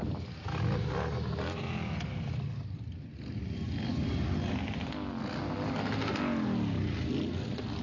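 A procession of large touring motorcycles riding past one after another. Their engines run loudly and steadily, with notes rising and falling as the bikes rev and go by.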